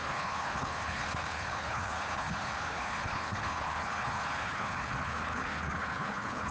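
John Deere 4440 tractor's six-cylinder turbo diesel running steadily as the tractor drives slowly across the snow. Near the end, loud low buffeting hits the microphone.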